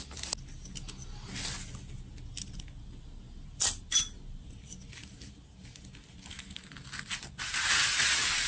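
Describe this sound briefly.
Packaging being opened by hand: a small cardboard candy box and a crinkly plastic wrapper, rustling and tearing.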